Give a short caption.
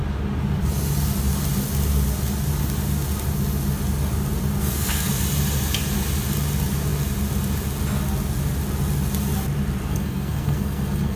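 Slices of kalbi beef sizzling on the wire mesh of a tabletop yakiniku grill.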